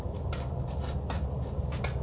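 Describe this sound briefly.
Tennis balls struck by racket strings in a rally of volleys.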